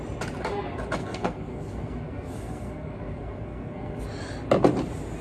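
Small handling clicks and taps as small model locomotive parts are worked by hand: a few faint clicks in the first second and a half, and a louder short clatter of knocks near the end.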